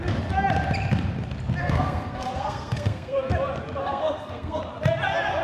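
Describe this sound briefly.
Futsal match in a sports hall: players shouting to one another over the thud of the ball being kicked and bouncing on the wooden floor.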